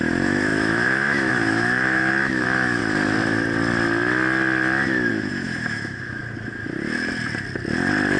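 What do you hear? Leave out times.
Pit bike's small single-cylinder engine close up.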